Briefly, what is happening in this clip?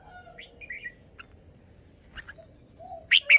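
Red-whiskered bulbul singing.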